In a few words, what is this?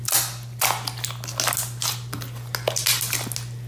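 slime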